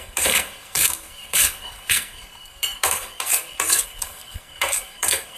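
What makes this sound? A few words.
stirring pot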